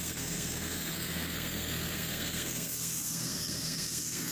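John Deere tractor's diesel engine running steadily while driving a multicrop thresher, the thresher's noisy hiss over the engine's hum. A louder high hiss comes in about three seconds in and fades near the end.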